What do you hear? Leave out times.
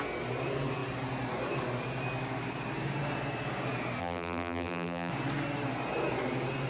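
Miele vacuum cleaner running steadily.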